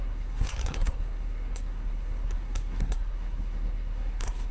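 Computer keyboard keystrokes and mouse clicks, scattered: a quick run of clicks about half a second in, single clicks through the middle and a pair near the end, over a low steady hum.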